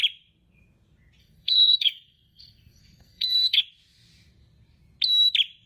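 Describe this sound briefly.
Caged prenjak (a small warbler-type songbird) calling over and over.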